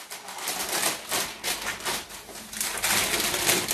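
Baking paper rustling and crinkling in quick, irregular crackles as it is handled while a sheet of rolled pastry is turned over onto a cake tin.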